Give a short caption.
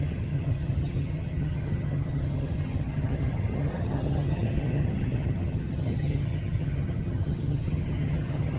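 Double-stack intermodal container well cars rolling past on the rail.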